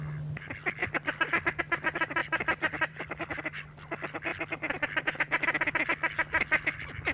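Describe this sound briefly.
Ducks quacking: scattered quacks.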